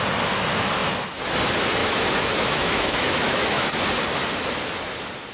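Muradiye Waterfall in high spring flow: a steady, loud rush of falling water. It dips briefly a little over half a second in and fades out at the very end.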